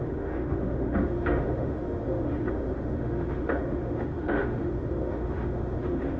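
Kitchen scissors snipping fat and skin off a raw chicken leg: a few short clicks of the blades, the sharpest about four and a half seconds in, over a steady low hum.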